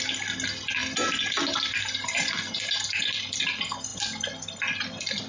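Tempura-battered zucchini slices frying in hot oil: a faint steady sizzle full of small crackles and pops, with light clicks as a fork turns and lifts the slices.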